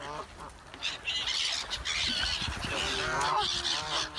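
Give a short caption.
A mixed flock of gulls and geese calling over water: many overlapping harsh cries and honks, lower calls mixed with high, thin ones.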